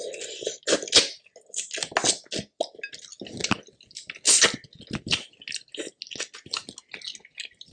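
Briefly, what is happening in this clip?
Close-miked chewing and slurping of crab meat and crab fat, with wet mouth sounds and irregular sharp clicks throughout.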